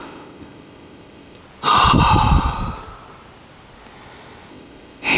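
Two weary sighs from a person voicing the tired characters: a long, loud one about one and a half seconds in and a shorter one near the end.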